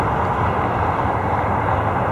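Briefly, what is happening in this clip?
Boeing 737-700's CFM56-7B jet engines at takeoff thrust during the takeoff roll, heard from a distance as a steady, unchanging rush of jet noise.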